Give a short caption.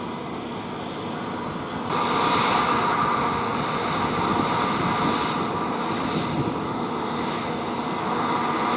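Case IH Axial-Flow combine harvester cutting wheat: a steady drone of engine and threshing machinery with several held whining tones, growing louder as it passes close by.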